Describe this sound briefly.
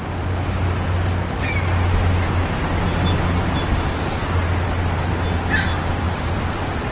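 Steady rushing of a waterfall, with a few short bird chirps over it and a low steady hum beneath.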